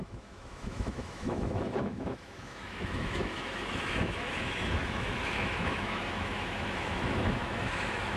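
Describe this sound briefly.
City street traffic rumbling past, with wind buffeting the camcorder microphone.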